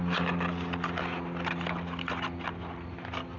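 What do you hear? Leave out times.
Cardboard box and packaging of a new crankshaft position sensor being opened and handled.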